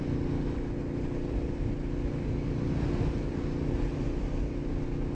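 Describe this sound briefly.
Aprilia RSV4 1100 Factory's V4 engine running at a steady, light cruise in sixth gear at about 55 mph, with wind rushing over the microphone.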